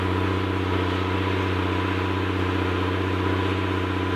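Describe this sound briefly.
Fendt 512C tractor's diesel engine running steadily under load while pulling a plough, a deep even drone.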